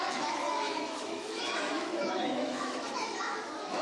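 A roomful of kindergarten children talking and calling out all at once, a steady din of many overlapping young voices echoing in a large hall.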